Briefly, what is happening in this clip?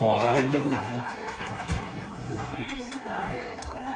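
People talking, with voices overlapping in chatter.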